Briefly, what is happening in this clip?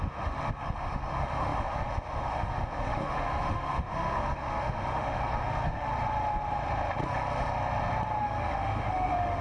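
1991 Suzuki GS400E's air-cooled 400 cc parallel-twin engine running under way, heard through a one-off silencer.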